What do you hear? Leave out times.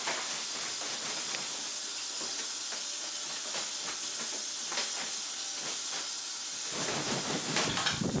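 Kitchen tap running steadily into a stainless steel sink, with splashing as macaws bathe under the stream.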